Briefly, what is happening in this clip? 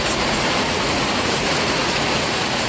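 Steady rain falling on trees and vegetation: an even, continuous hiss with scattered sharper ticks of individual drops.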